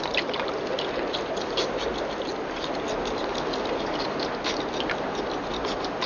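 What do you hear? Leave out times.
A beaver chewing on a branch: quick, irregular crunching clicks of its teeth on the wood over a steady hiss.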